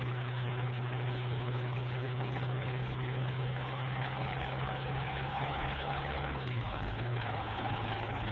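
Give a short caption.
1987 BMW R80RT's air-cooled flat-twin engine running under way, loud and steady, mixed with heavy wind noise.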